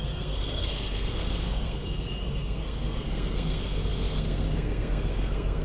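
Bus running through town, heard from inside the cabin: a loud steady low rumble of engine and road noise, with a thin high-pitched squeal that comes and goes a few times.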